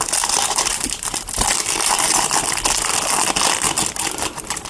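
Foil wrapper of a Topps Match Attax trading card booster pack crinkling and tearing as it is ripped open by hand, a dense crackle that runs until just before the end.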